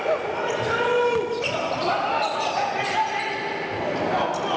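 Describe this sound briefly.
Live game sound in a gym: a basketball bouncing on the hardwood floor amid players' and spectators' voices, echoing in the large hall.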